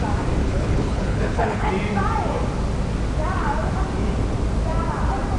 Berlin: Vermessungspunkt Maybachufer / Bürknerstraße - Klangvermessung Kreuzkölln ::: 26.10.2011 ::: 03:01
Berlin, Germany, 26 October